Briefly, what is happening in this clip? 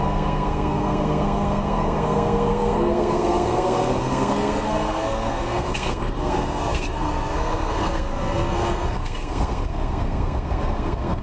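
Turbocharged VW VR6 engine heard from inside the cabin: running steadily.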